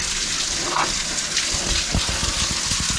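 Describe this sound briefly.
Steady hiss of a creek's running water, with scattered clicks and knocks through the first two-thirds.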